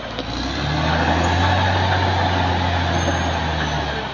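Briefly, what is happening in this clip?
Caterpillar D6R XL bulldozer's diesel engine running under load as it pushes through trees and brush.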